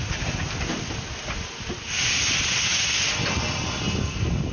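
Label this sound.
steam locomotive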